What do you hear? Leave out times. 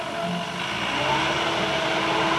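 Case 321D wheel loader's diesel engine running as the loader drives, a steady engine note with a whine over it that shifts a little in pitch.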